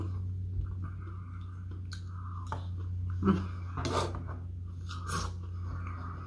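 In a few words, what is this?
fork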